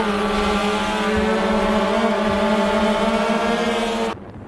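DJI Phantom 2 quadcopter hovering: a steady hum from its propellers and motors, wavering slightly in pitch, that cuts off abruptly about four seconds in, leaving fainter noise.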